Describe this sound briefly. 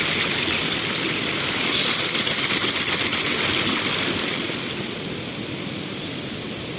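Outdoor ambience: a steady hiss.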